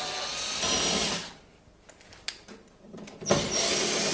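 Cordless drill-driver running as it backs screws out of a tumble dryer's back panel: one run of about a second and a half, a pause, then a second run of about a second near the end.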